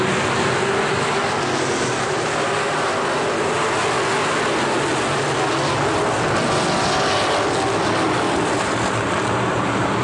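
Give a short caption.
A pack of factory stock race cars racing around the oval, many engines running together in one steady, dense noise.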